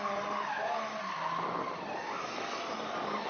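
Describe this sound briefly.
Nissan Silvia drift car sliding with its engine revving hard. The revs rise and fall again and again, and the tyres squeal throughout.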